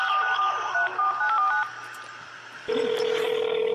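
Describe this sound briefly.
Touch-tone phone keypad dialing a number.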